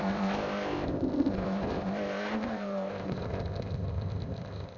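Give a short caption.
Honda Civic autocross car's engine heard from inside the stripped cabin, pulling hard with its revs climbing and dropping again and again.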